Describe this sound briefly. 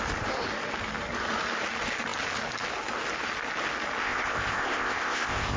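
Mountain bike riding along a dirt trail.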